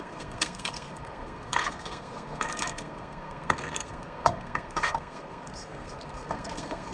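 A wooden spatula stirring in a black wok over a wood fire, giving irregular scrapes and knocks against the pan, a few clustered together and the sharpest about four seconds in.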